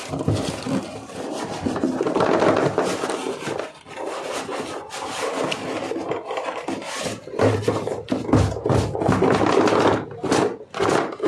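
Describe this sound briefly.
Cardboard shipping carton being torn open and handled: rustling and tearing of cardboard and packing tape.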